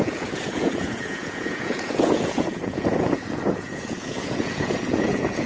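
RC boat's motor whining steadily out on the water, over gusty wind noise on the microphone and small waves.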